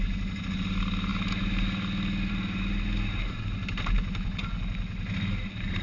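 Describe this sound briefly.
Can-Am ATV engine idling low with short throttle blips that rise in pitch now and then as the quad creeps over steel grates, with occasional knocks.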